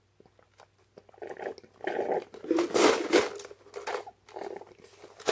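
A person drinking tea from a large fast-food cup held up to the mouth, with loud, irregular slurping and gulping close to the microphone starting about one and a half seconds in. A last short burst comes near the end as the cup comes down.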